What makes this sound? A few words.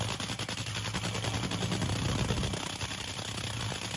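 dragster engine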